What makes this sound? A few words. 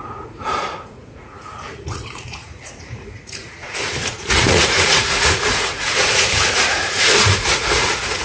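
paper towel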